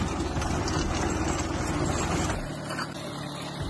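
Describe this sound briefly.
Tractor engine running steadily while it pulls an inter-row rotary weeder through the soil. The sound steps louder and quieter a few times.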